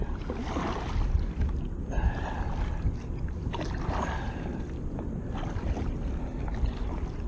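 Water sloshing and lapping against a kayak hull in swells about every second and a half, over a steady low wind rumble on the microphone.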